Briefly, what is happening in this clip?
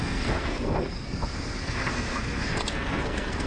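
Mountain bike descending a dirt trail at speed: wind buffeting the microphone, with tyre noise on the dirt and many small knocks and rattles from the bike over bumps.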